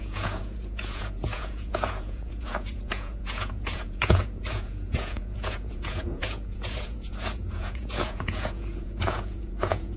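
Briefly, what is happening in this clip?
Fingers rubbing fine semolina together with oil in a bowl.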